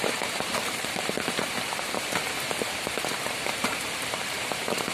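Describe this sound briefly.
Steady rain falling on wet ground and leaf litter, a constant hiss dotted with many small drop ticks.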